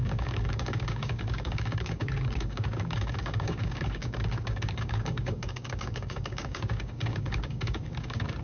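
Steady, fast typing on a computer keyboard: a dense run of key clicks.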